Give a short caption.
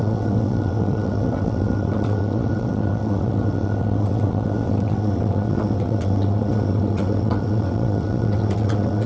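Tumble dryer running mid-cycle, its drum turning with a steady low hum and whine.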